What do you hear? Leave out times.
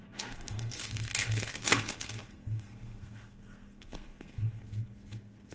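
Hands opening a trading-card hobby box and handling foil-wrapped card packs: scattered clicks and scrapes of cardboard and wrappers.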